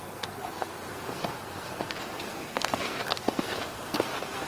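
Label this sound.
footsteps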